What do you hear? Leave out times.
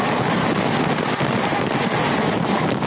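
Steady loud rushing noise of two express trains passing each other at speed on adjacent tracks, heard from inside one of them, with wind buffeting the microphone.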